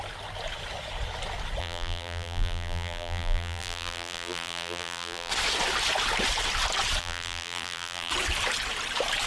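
Shallow creek water trickling and running over rocks. About three and a half seconds in it turns suddenly louder and busier, with splashing as a large English mastiff wades into the creek.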